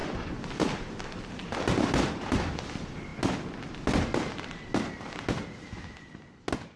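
Fireworks display: about a dozen aerial shells bursting with sharp bangs at irregular intervals over a continuous crackle, each bang trailing off in an echo. The sound cuts off suddenly near the end.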